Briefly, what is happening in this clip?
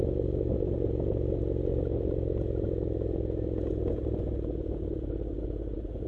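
Honda NC700 motorcycle's parallel-twin engine running at low revs on a stony dirt track, its pitch rising and falling several times with the throttle. Rattling and clatter over the loose stones run throughout.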